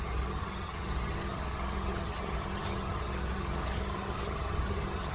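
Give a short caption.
A steady low mechanical drone, as from an engine or motor running without change, with a few faint clicks on top.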